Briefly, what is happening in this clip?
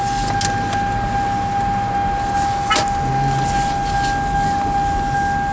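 Car cabin as a Toyota Camry pulls away slowly from a stop.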